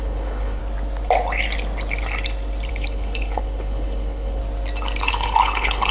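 Water faintly trickling and dripping from an unscrewed wash bottle into a glass vessel, with a sharp clink of glass about a second in and another near the end.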